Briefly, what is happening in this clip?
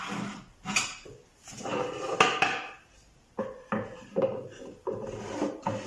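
Wooden hand plane shaving a small wooden drawer in repeated strokes, with knocks of wood on wood.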